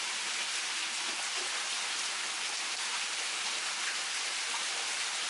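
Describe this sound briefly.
Steady rain: an even hiss with a few faint drop ticks.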